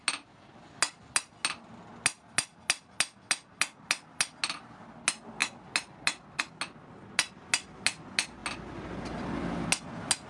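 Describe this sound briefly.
Hand hammer striking red-hot steel rebar on a steel post anvil.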